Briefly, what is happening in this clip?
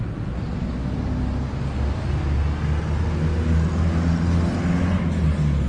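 A motor vehicle engine running close by.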